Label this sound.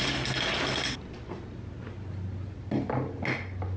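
soapnuts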